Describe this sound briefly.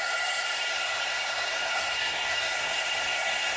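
Electric heat gun running steadily while heating a low-temperature solder joint.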